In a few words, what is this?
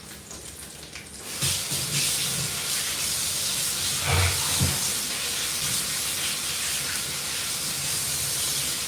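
faucet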